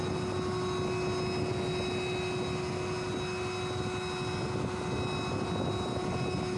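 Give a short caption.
Ford F-650 rollback truck running steadily, a constant engine drone with a steady whine held over it.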